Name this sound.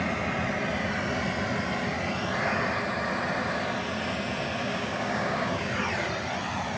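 gas torch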